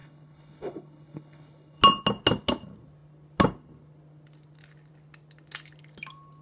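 An egg tapped against the rim of a ceramic mixing bowl to crack it: sharp knocks, four in quick succession and then one more, some leaving the bowl ringing briefly, followed by lighter ticks.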